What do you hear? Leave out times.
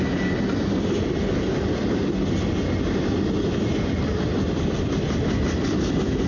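Freight train cars (tank cars and covered hoppers) rolling past close by.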